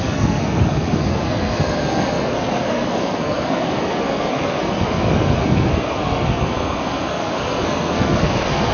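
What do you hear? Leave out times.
Surf washing onto a sandy beach in a steady rush of waves, with wind buffeting the microphone.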